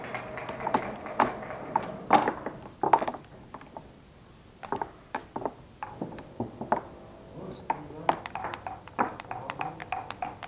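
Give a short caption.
Backgammon play: checkers and dice clicking and clacking on the board, a long irregular string of sharp clicks and knocks.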